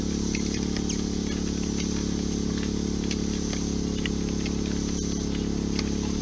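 Steady outdoor background of an evening insect chorus, a high even buzz, over a low steady hum, with a few faint ticks scattered through.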